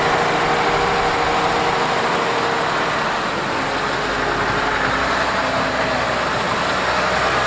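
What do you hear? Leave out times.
2014 John Deere 7290R's six-cylinder diesel engine running hard under load as the tractor drags a weight-transfer pulling sled.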